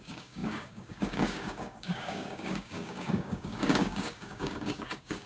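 Eco-leather seat cover being stretched and tugged over an ATV seat's plastic pan by hand: intermittent rustling and scraping, loudest about four seconds in.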